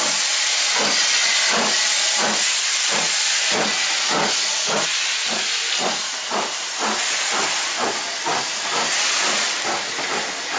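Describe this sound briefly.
Great Eastern Railway J15 0-6-0 steam locomotive No. 564 starting away with its train: a loud steady hiss of steam.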